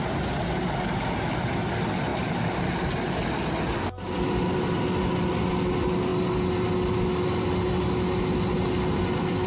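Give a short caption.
Rice combine harvester running steadily as it cuts and threshes ripe rice, its engine and machinery making a continuous mechanical drone.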